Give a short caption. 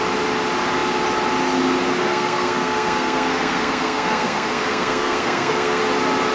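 Taiwan Railway Tze-Chiang express train departing slowly.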